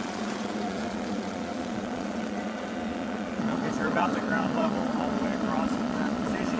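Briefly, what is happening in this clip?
John Deere 2038R compact tractor's three-cylinder diesel running steadily at working speed, driving a PTO-powered Baumalight 1P24 stump grinder that is cutting into a hard ash stump.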